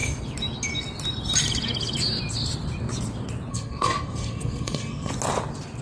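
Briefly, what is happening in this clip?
Pickleball rally: sharp, irregular pocks of paddles striking the hollow plastic ball and the ball bouncing on the hard court, over a steady low hum.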